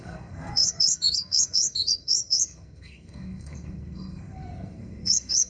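Cinereous tit (gelatik wingko) singing: a quick run of sharp, high notes, about four a second, alternating between a higher and a lower pitch, then a short second burst of three or four notes near the end.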